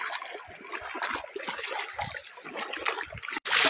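Shallow water running and trickling over a flooded concrete road, with a few soft low thumps. Near the end it cuts off sharply and a louder, steady rushing noise takes over.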